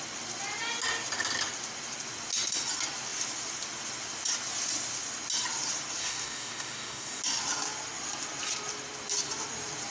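Metal slotted spatula stirring chicken, potatoes and freshly added chopped tomatoes in an aluminium pot, with irregular scrapes and clinks against the pot over a steady sizzle of the frying masala.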